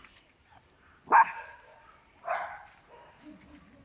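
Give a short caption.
A small dog barking.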